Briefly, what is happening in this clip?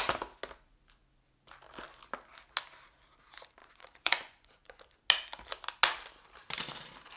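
Scissors cutting a stiff clear plastic clamshell pack, with crackling, snapping and crinkling as the plastic is cut and flexed apart.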